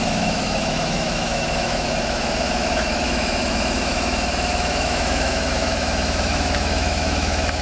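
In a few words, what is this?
scooter engine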